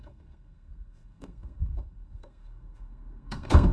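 Scattered soft knocks and clicks over a low rumble, with one louder thud about three and a half seconds in.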